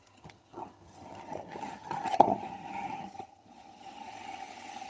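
Cardboard box being tilted and slid out of a shipping carton packed in styrofoam: cardboard and foam rustling and scraping, with one sharp knock about two and a half seconds in.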